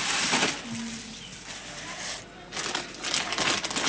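A thin clear plastic bag rustling and crinkling as it is handled, in several bursts with short pauses between.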